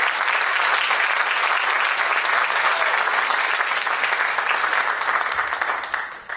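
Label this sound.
applause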